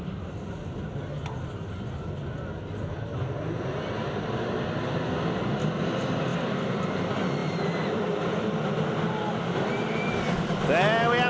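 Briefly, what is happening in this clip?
Many saloon stock car engines running together on the grid, idling and blipping.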